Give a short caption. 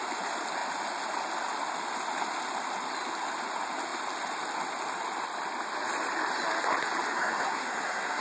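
Shallow water rushing and gurgling steadily over a line of rocks where a lake spills out into a stream.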